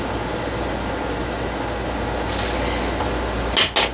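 A shirt on a plastic clothes hanger being handled and set aside: faint room hiss with a few soft ticks and small squeaks, then one sharp click near the end.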